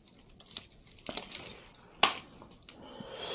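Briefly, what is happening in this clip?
Pieces of costume jewelry clinking and clacking as they are picked through by hand.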